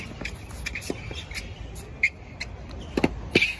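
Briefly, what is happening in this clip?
Tennis balls struck by rackets and bouncing on a hard court during a practice rally: a series of sharp pops at uneven intervals.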